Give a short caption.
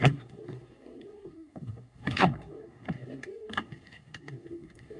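Clicks and knocks of electric-drill parts: plastic housing, gears and gearbox being handled and pulled apart.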